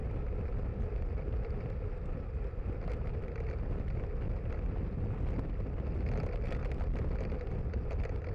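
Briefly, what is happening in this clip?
Road and wind noise from a rear-facing camera on a moving road bicycle: a loud, steady rumble with wind buffeting the microphone, a constant hum, and scattered small rattles and clicks.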